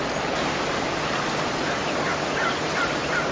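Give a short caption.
Steady, faint outdoor hiss with a few small bird calls over it.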